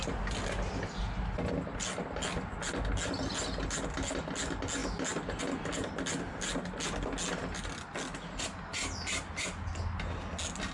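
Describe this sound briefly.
Hand socket ratchet clicking in quick, rapid runs as a small 8 mm bolt is unscrewed on a Honda VFR800, with a few separate knocks of tool handling before and after.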